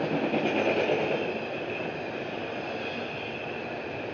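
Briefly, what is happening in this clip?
Intermodal freight cars, double-stack container well cars and trailer flatcars, rolling past.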